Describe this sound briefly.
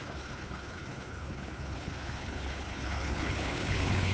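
Heavy trucks driving past on a wet road: a steady low diesel engine drone.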